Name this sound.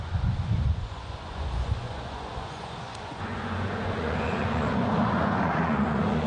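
vehicle engine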